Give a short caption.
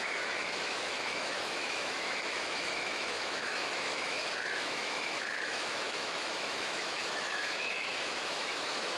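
Steady rain falling on a pond, with frogs giving short croaking calls at irregular intervals over the patter.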